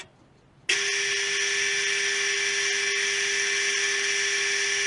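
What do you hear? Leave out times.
Milling machine starting in a couple of short bursts.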